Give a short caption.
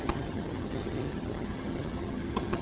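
A few short clicks from working the laptop's menus, some in quick pairs, over a steady low hum.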